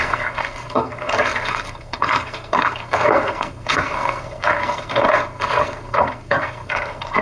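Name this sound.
pasta stirring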